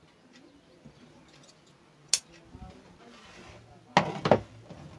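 Tailor's scissors and cloth handled on a wooden cutting table: a sharp metallic click a little over two seconds in, a brief rustle of cloth, then two loud knocks close together about a second before the end.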